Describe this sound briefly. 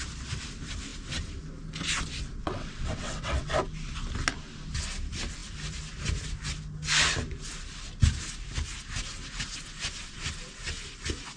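Hands working and shaping risen bread dough on a work surface: a steady rubbing and pressing.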